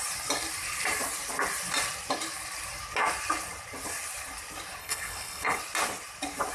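Chopped onions sizzling in hot oil and butter in an aluminium pressure cooker as they are sautéed, stirred with a spatula that scrapes and knocks against the pot at irregular moments.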